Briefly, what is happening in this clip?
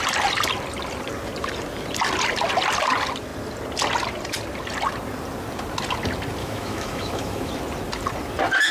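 Wooden rowing boat being rowed: oars dipping and splashing in the water at an uneven pace, with water trickling and sloshing between strokes.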